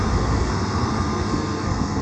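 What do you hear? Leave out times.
Hitachi Zaxis 200 hydraulic excavator's diesel engine running steadily under load while it digs, with a few short knocks as the bucket works the soil.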